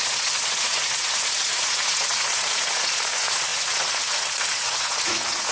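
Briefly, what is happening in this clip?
Hot oil sizzling and crackling steadily in a kadai as fresh gongura leaves fry on top of shallots, garlic and dried red chillies.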